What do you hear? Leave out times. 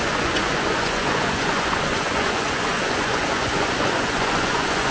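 Heavy downpour falling steadily: a dense, even hiss of rain, with a few single louder drop hits.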